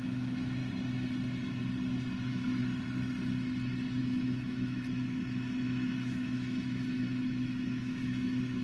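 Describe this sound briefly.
Claas Dominator combine harvester, converted for pumpkin threshing, running steadily as it works through the field: a loud, even engine and threshing drone with a strong low hum.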